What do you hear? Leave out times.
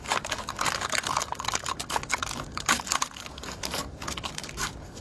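Crinkling and crackling of packaging as a box of fire-lighter cubes is handled and opened.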